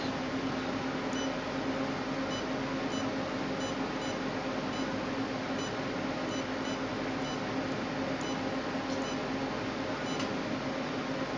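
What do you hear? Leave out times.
Nubway CL218 portable cryolipolysis machine running after being switched on, giving a steady mechanical hum with a low tone.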